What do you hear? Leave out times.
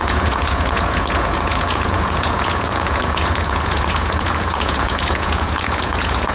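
Rain falling, a steady patter with many sharp, irregular drop ticks scattered through it.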